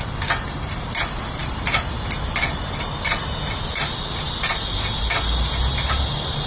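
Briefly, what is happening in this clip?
Hydraulic engine hoist being pumped by its hand lever under load, lifting a concrete-footed fence post.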